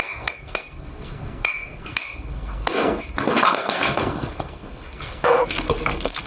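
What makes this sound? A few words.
knocking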